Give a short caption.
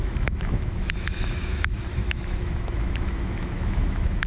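Wind buffeting the microphone as it moves fast along a wet road: a steady low rumble with scattered sharp clicks.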